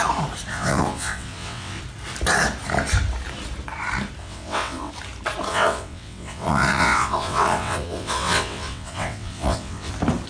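Boston terrier grunting and growling in short, irregular bursts as it squirms on its back on carpeted stairs, its body rubbing against the carpet. The loudest bursts come about 2.5 seconds in and about 6.5 seconds in.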